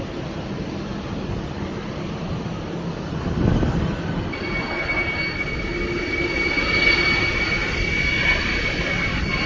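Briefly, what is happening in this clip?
Jet airliner engines running at close range: a low rumble throughout.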